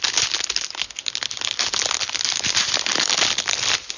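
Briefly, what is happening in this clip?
Small clear plastic bags of diamond painting drills crinkling as they are handled and spread out.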